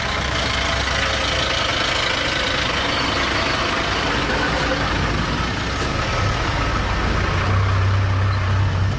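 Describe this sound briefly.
Safari jeep engine running steadily as it drives along a dirt track, heard from on board.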